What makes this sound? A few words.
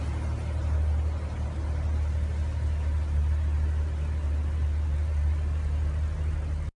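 car engine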